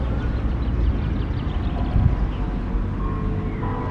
via Marzorati, Nerviano (Milan), campane, traffico e uccelli dietro al municipio
Campane, traffico, uccelli nel parco dietro al Municipio